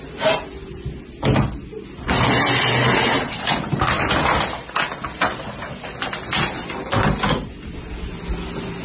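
Shower curtain pulled aside on its rod: a scraping, rattling rush about two seconds in, after a knock. Scattered clicks and knocks follow, and near the end a door is handled by its metal knob.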